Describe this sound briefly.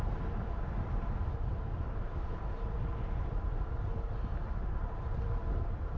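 Steady wind rush and low rumble on the camera's microphone while cycling along a paved trail, with a faint steady hum running through it.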